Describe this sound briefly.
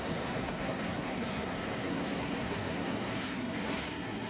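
Freight train hauled by three VR Class Dv12 diesel locomotives passing close by, loud and steady.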